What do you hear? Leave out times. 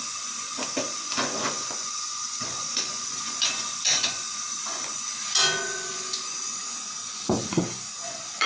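Dishes being handled.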